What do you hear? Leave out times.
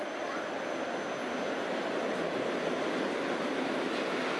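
Electric locomotive and its passenger coaches rolling past along a station platform.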